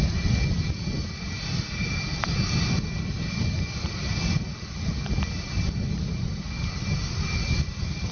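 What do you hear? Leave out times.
Twin jet engines of a Boeing 757-200 running at takeoff power: a steady deep rumble with a high whine over it.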